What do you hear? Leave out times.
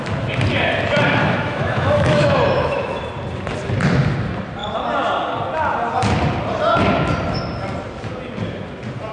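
A futsal ball being kicked and bouncing on a wooden sports-hall floor, sharp irregular impacts that ring in the large hall, under voices talking and calling throughout.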